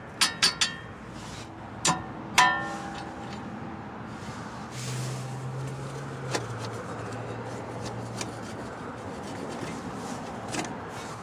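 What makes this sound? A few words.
impact wrench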